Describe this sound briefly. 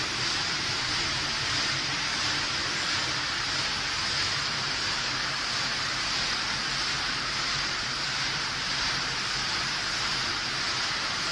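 Snack-food production line machinery running steadily: a constant hiss with a faint low hum underneath, from the conveyors, motors and fans moving puffed cheese balls.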